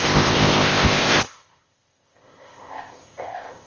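A loud, even hiss lasting about a second and a half that cuts off abruptly, followed by a few faint clinks.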